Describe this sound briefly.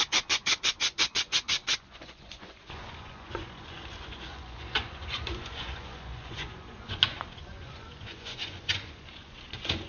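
A hand file rubbing on a metal crank arm.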